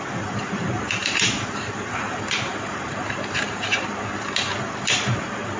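Small hard-plastic clicks as adapters are pried from and pressed into the slots of a plastic cable storage box: a quick run of three clicks a little after a second in, then single clicks spaced a second or two apart.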